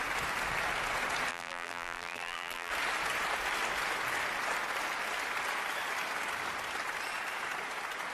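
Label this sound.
background noise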